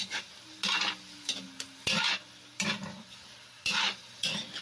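A metal utensil stirring and scraping pork pieces around a large metal wok: a series of sharp scrapes at irregular intervals over a faint sizzle of the meat frying as it gives up its juices.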